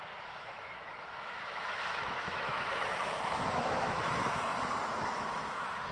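Road traffic passing close by: tyre and engine noise swelling to a peak about three and a half seconds in, then fading away.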